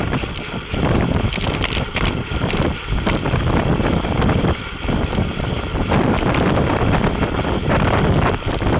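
Wind buffeting the microphone of a camera riding on a racing bicycle at speed: a loud, uneven rushing that surges and dips every second or so.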